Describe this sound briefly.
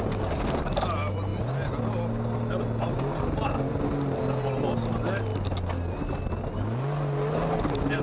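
Turbocharged Nissan GQ Patrol's TB42 straight-six petrol engine revving up and dropping back again and again as the truck is driven over a rough dirt track, with frequent knocks and rattles from the body.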